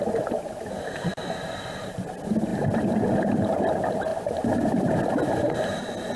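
Muffled underwater water noise picked up through a camera housing: irregular swishing and gurgling, with louder surges about two and a half and four and a half seconds in.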